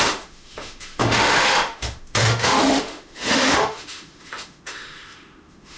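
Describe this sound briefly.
A trowel scraping and spreading wet cement render over a wall.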